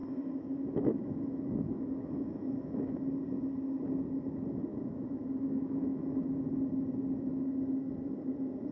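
Electric bike riding along a paved road: its motor gives a steady, even-pitched hum over the rumble of wind and tyres, with a single knock about a second in.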